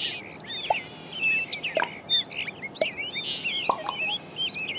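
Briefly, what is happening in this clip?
Birdsong: many small birds chirping and trilling at once, a dense chorus of short high calls that overlap without pause.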